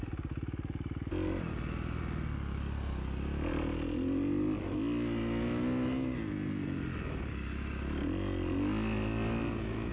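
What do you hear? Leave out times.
Dirt bike engine running while being ridden along a trail.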